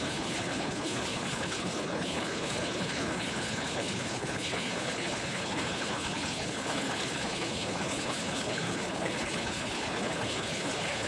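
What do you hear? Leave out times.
Freight train's tank wagons rolling past close by: a loud, steady noise of steel wheels running on the rails, with a faint high ringing over it.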